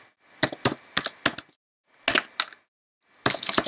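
Typing on a computer keyboard: scattered keystrokes in short runs with silent gaps between them.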